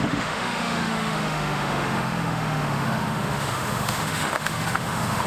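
Mercedes-AMG GT S's twin-turbo V8 approaching on a wet road, with steady tyre hiss on the wet surface. The engine note falls over a few seconds as the car comes off the throttle and slows.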